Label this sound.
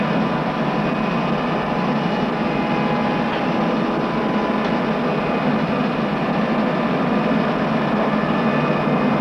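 machinery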